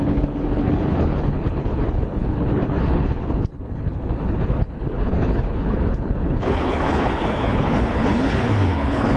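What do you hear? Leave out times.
Motorcycle engine running at highway speed, heard from the bike's own onboard camera with wind rushing past. The engine note climbs slowly in long pulls and drops back between them.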